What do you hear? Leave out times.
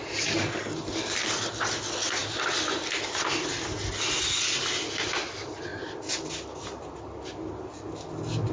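A sheet of paper rustling and rubbing in irregular bursts as hands fold it and smooth it flat.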